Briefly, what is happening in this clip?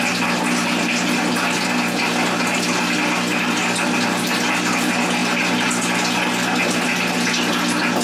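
Steady rushing noise like running water, over a low, even hum.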